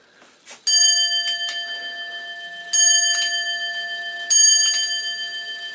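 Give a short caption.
Longcase clock movement striking eleven o'clock on its bell: after a few clicks.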